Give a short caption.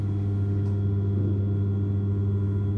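Steady hum inside a Kone MonoSpace machine-room-less traction lift car as it travels upward.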